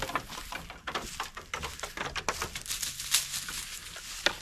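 Goats' hooves scuffling on dry straw and knocking on wooden platforms as the goats scamper and jump, with a sharper knock just after the start and another near the end.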